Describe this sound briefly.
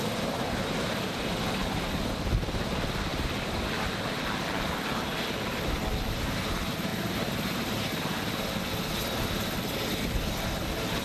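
Marine One, a Sikorsky VH-3D Sea King helicopter, hovering and coming in to land, its twin turboshaft engines and main and tail rotors running at a steady, loud level.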